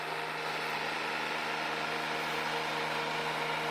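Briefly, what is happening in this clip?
McConnell Robocut remote-controlled tracked slope mower running steadily while mowing.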